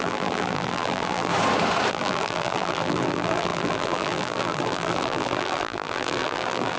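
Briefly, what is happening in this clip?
Heavy rain falling on a car, heard from inside the cabin.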